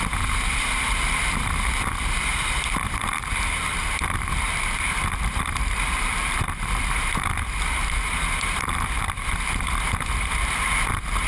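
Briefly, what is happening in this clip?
A truck driving along a road: a steady, loud rumble of engine, tyres and rushing air, with many short knocks and rattles from bumps along the way.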